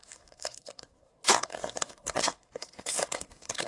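Crinkling and rustling of trading cards and their packaging being handled by hand: a run of irregular scrapes and crackles, loudest about one and two seconds in.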